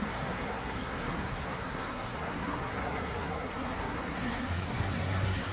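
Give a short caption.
City street traffic noise.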